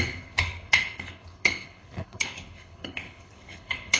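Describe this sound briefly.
Wooden spoon muddling mint, lime and brown sugar in a glass.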